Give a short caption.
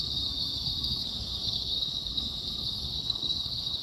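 Steady, continuous high-pitched chorus of night insects chirping over a faint low rumble.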